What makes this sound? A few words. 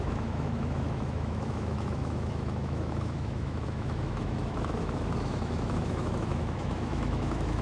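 road roller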